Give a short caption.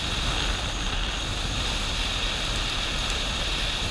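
Steady road noise of a vehicle driving at speed on a highway: a constant rush of tyres and wind with a low rumble.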